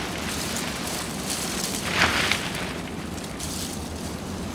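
Dry autumn leaves rustling, in a few louder swells.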